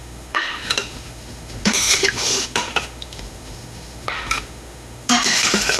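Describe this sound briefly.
Metal serving spoon scraping and clinking in the stainless steel inner pot of an Instant Pot as Salisbury-style beef patties are scooped out of the gravy. The scrapes and clinks come in short bursts, with a few sharp clicks between them.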